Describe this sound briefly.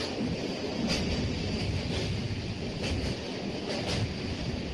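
Passenger train running along the track: a steady loud rumble of wheels on rails, with frequent irregular clicks as the wheels pass over rail joints.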